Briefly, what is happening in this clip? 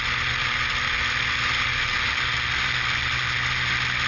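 Beechcraft BE33 Debonair's six-cylinder piston engine and propeller at takeoff power during the takeoff roll.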